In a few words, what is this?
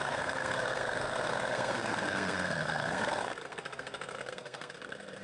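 scooter engine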